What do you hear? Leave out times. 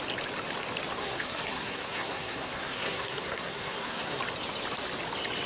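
Steady rush of flowing water, like a stream.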